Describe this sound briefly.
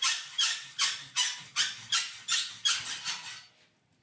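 Hacksaw cutting a perforated sheet-metal cable tray clamped in a bench vise.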